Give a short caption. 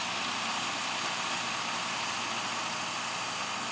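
Heavy construction machinery, an excavator and a dump truck, with diesel engines idling in a steady, unchanging drone.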